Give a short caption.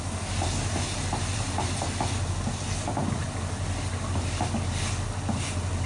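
Silicone spatula stirring and scraping a sticky coconut and condensed-milk mixture in a nonstick frying pan, with a few louder knocks against the pan, over a steady low hum. The mixture is being cooked over a low flame until thick enough to roll into balls.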